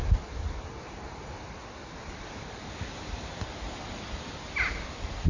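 Wind gusting against the microphone: low rumbles at the start and again near the end, over a steady outdoor hiss.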